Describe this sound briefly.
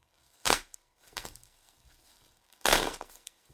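Packing material being pulled out of a shipping box and handled: short crackling, crunching bursts of cardboard and plastic wrap, about seven of them.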